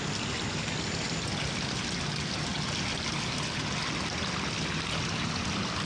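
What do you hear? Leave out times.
Running water flowing steadily: an even, unbroken rushing hiss.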